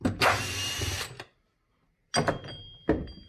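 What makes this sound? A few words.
cordless drill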